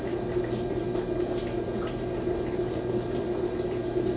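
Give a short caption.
Room tone: a steady low electrical hum with a few faint scattered clicks.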